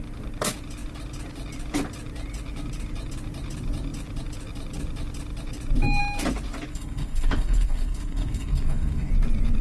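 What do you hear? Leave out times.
A tram stands at a stop, heard from the driver's cab.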